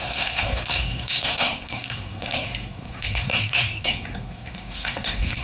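Sticker sheet crinkling and rustling in small hands as stickers are peeled off it, in irregular little rustles and clicks.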